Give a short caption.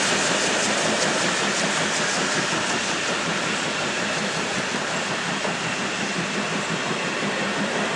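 Class 01 steam locomotive 01 0509-8 passing close with a steady hiss of steam.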